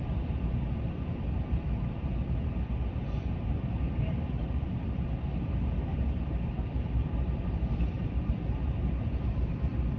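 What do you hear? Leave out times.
Steady rumble of a Keihan electric train running, heard from inside the carriage.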